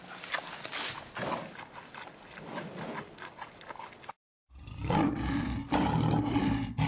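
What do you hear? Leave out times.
Giant panda chewing bamboo, a run of crisp cracks and crunches. After a short break, a lion roars and growls in a series of deep strokes, the loudest part.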